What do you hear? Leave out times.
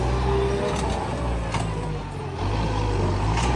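Kubota tractor's diesel engine working as it pushes soil with its front blade, its pitch rising and falling with the load.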